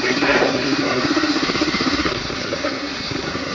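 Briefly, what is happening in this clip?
Air compressor running steadily with an even, rapid pulsing, keeping a pneumatic nail gun's air line charged.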